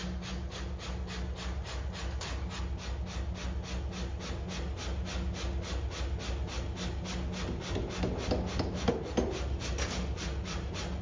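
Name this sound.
power hammer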